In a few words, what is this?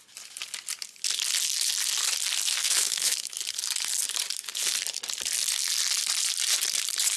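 card pack wrapper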